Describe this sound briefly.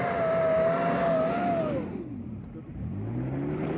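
Mitsubishi Pajero's 3.5-litre V6 revving hard and held high while its tyres spin in deep snow, the vehicle struggling for traction.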